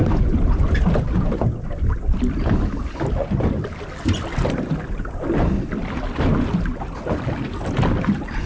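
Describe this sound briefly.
Wind gusting over the microphone and chop slapping against a small boat's hull, with scattered clicks and knocks as bait and tackle are handled.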